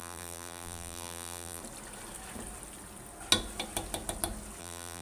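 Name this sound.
cooking pot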